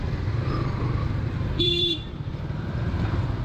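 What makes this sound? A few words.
motorcycle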